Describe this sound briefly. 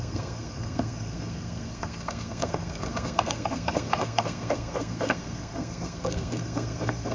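Irregular clicks and knocks from hands and tools working at a picnic table.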